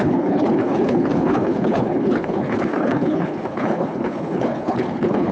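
Summer luge sled running fast down its trough track: a loud, steady rumble with frequent irregular clicks and knocks as it rides over the track.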